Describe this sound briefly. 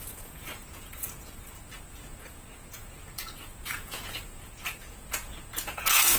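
A person eating crispy fried snacks close to a clip-on microphone: prawn crackers and corn-and-shrimp fritters (bakwan jagung) crunching as they are bitten and chewed.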